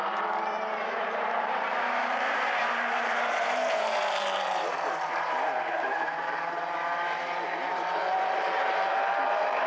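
Several mini stock race car engines running hard around the oval. Their overlapping engine notes rise and fall as the cars accelerate and lift through the turns.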